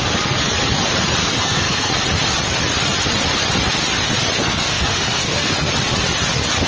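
Ground fountain firework (flower pot) shooting sparks with a steady, loud hiss.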